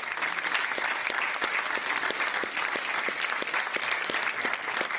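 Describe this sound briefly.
Audience applauding.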